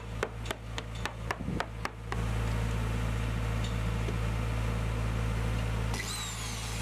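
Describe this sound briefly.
Corded DeWalt electric drill starting up and boring into the fiberglass-skinned foam fairing of a sailboat keel.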